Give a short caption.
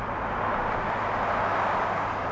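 Car driving at highway speed: steady tyre and road noise with a low engine hum.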